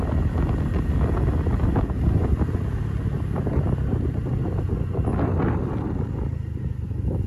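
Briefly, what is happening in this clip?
A motorcycle engine running as it rides along a city street, with wind buffeting the microphone.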